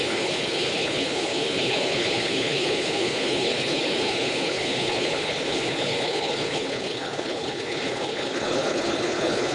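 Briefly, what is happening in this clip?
Steady jet engine and rushing-air noise inside a jet aircraft's cockpit in flight.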